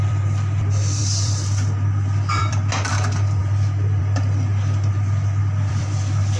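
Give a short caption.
Kitchen sounds over a steady low hum: ingredients going into a stainless steel mixing bowl.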